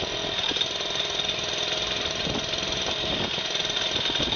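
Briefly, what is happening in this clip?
A motor vehicle's engine running steadily at cruising speed, with wind rumbling on the microphone.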